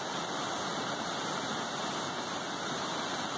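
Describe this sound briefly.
River water rushing steadily, an even loud hiss.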